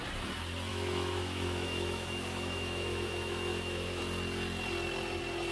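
Hand-held power drill running steadily under load, drilling into the wall, with a steady motor hum and a high whine.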